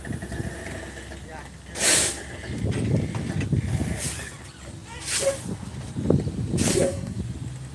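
Semi truck air brakes hissing in five short bursts of escaping air, the loudest about two seconds in and just before the end, on a truck whose brakes have just been repaired.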